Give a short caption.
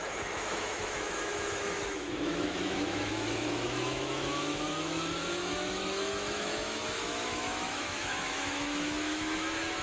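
Honda CBR650R's inline-four engine revving hard on a roller dyno, its pitch climbing steadily through the rev range during a power run.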